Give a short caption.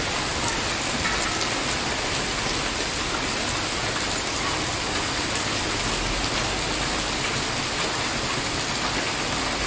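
Heavy rain pouring onto a wet street and pavement: a steady, unbroken hiss of rain.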